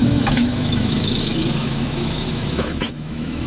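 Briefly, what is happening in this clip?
Sharp metal clinks and knocks of hand tools working on a Swift Dzire front strut clamped in a steel bench vise.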